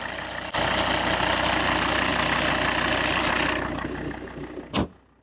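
Volvo V70's engine idling under the open bonnet, with a louder rushing noise for about three seconds that then fades. About five seconds in, the bonnet slams shut with one sharp bang, the loudest sound, after which the engine is heard only faintly.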